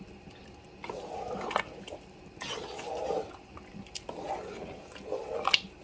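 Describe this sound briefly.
Macaroni being stirred with a spoon through evaporated milk and melted cheese in a metal pot.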